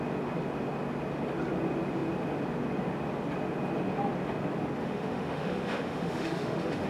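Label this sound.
match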